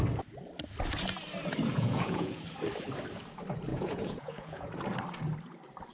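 Water lapping against a boat, with a sharp click about half a second in.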